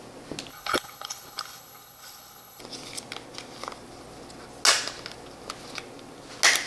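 Makeup products and tools being handled: scattered soft taps and clicks, then two sharp clicks about two seconds apart.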